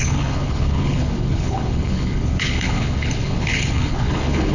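Light plastic clicks and taps of a small toy helicopter being handled on a tiled floor: one sharp click just after the start, two close together about two and a half seconds in, and a softer scrape a second later.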